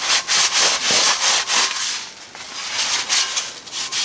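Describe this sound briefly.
Sponge scrubbing a perforated stainless steel utensil holder.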